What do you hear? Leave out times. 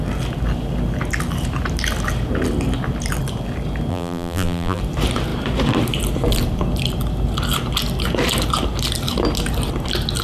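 A person chewing and biting into fast food close to the microphone, with crunchy bites and many short sharp mouth clicks scattered throughout.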